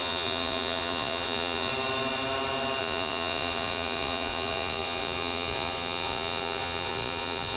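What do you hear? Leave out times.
Coaxial X8 octocopter hovering: its eight electric motors and propellers make a steady whine made of several pitched tones.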